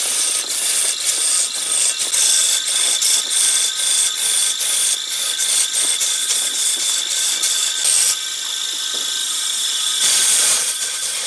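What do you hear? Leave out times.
A long-handled turning tool cutting into a large red-wood log spinning on a wood lathe: a steady scraping hiss peppered with rapid ticks of flying chips, with a thin high tone running along with it.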